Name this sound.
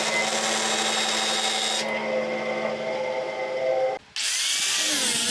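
power tools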